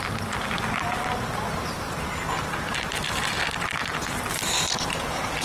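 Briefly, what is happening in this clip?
Two cats crunching dry kibble from plastic trays.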